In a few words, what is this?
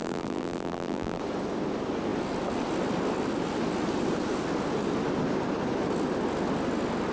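surf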